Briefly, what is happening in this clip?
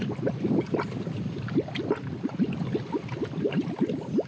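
Cold sulfur spring pool burbling, heard up close: volcanic gas bubbling up through water that is not hot, a rapid, irregular run of small bubbles plopping at the surface.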